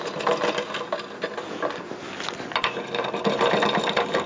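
Plastic quick-connect fitting being screwed by hand onto the stainless steel coupler of a UV water steriliser's port: faint, irregular clicks and scrapes of plastic on metal threads.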